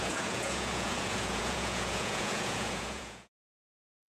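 Steady background hiss over a low hum, like a running air conditioner or generator, fading out quickly about three and a half seconds in and cutting to silence.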